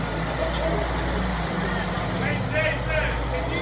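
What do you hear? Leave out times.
Steady low rumble of motor vehicles, with indistinct voices over it.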